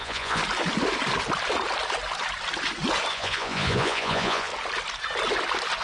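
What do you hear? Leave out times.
Hands churning and splashing through shallow muddy water, with continuous irregular sloshing and squelching as the mud is stirred up.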